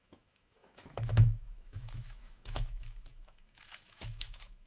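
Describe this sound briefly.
A 2022-23 Upper Deck Series 2 hockey card pack being torn open and its wrapper crinkled, with handling knocks and rustles.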